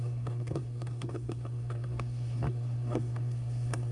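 Scattered light clicks and taps of a screwdriver and screws as the replacement blower motor is fastened up under the dashboard, over a steady low hum.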